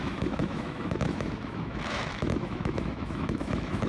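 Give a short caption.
Fireworks going off: a rapid, irregular string of bangs and crackles from shells bursting in the air.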